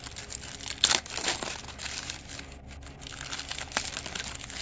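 Plastic wrapper of a 1988 Score Baseball card pack being torn open and crinkled by hand, with sharper tearing about a second in.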